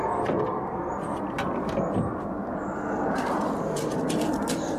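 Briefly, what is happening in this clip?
VW T4 plastic radiator grille being worked into place on the van's front panel: scattered clicks and knocks of plastic against plastic over a steady background noise.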